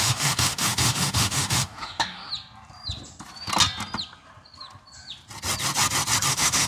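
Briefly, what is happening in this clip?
Vegetables being grated by hand.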